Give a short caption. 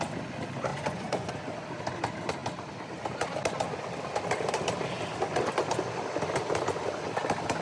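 Heritage steam railway train running on the track, wheels clattering over the rails with a steady rumble and many sharp clicks and knocks.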